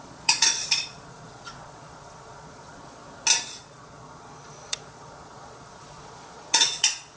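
Metal spoon clinking against a small stainless-steel saucepan as syrup is spooned out over a sponge cake, in three short bursts of clinks a few seconds apart.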